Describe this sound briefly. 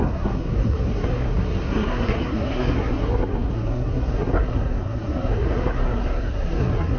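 Wind buffeting the microphone over ocean surf washing up the beach, a loud, steady rush.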